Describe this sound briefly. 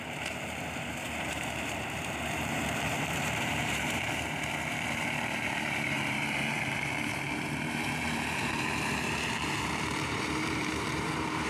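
An engine running steadily.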